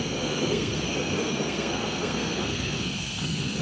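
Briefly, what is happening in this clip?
Jobsworth X3 stove's gas burner running steadily under a pot of water that is at a good simmer and close to a full boil.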